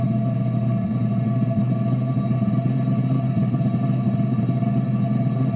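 Propane-air burner in a homemade combustion chamber burning steadily on compressed air, a constant rush with a steady low hum and a few fixed higher pitches over it.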